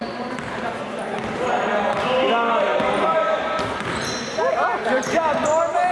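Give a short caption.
Basketball game in a gymnasium: a ball bouncing on the hardwood court amid players' and spectators' shouting voices, with the hall's echo.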